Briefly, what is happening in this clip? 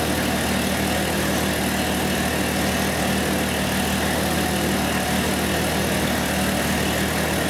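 Golen 4.6-litre stroker build of the Jeep inline-six running on an engine dynamometer.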